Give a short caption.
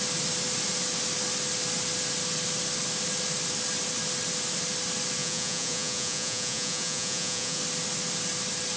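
Steady hiss of a robotic car-body paint booth, paint spray and air rushing.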